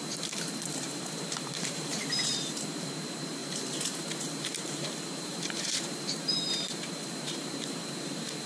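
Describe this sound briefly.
Mourning doves pecking seed from a plastic dish: an irregular scatter of sharp clicks and taps. A few short, high two-note chirps from a small bird come now and then, over a thin steady high tone.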